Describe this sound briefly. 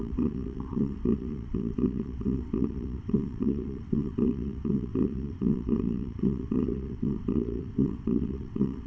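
Mother cat purring loudly while nursing her kittens.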